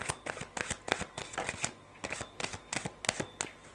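A deck of playing cards shuffled by hand: a quick, irregular run of soft card clicks and slaps that thins out near the end.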